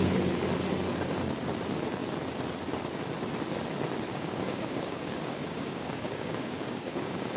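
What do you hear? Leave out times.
Heavy rain falling steadily on a window, an even hiss.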